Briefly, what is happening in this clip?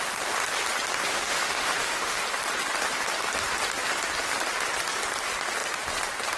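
Audience applauding.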